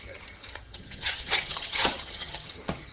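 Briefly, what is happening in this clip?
Foil wrappers of baseball card packs crinkling and tearing as they are ripped open, in repeated bursts, with cards handled and shuffled against each other in between.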